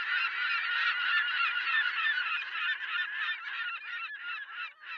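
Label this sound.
bird flock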